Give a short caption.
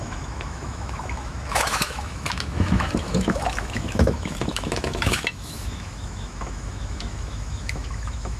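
A hooked crucian carp splashing at the surface as it is led into a landing net, with water sloshing.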